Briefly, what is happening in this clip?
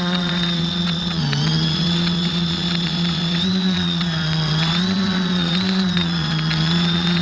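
X550AIOP quadcopter's electric motors and propellers whining, close to the onboard camera.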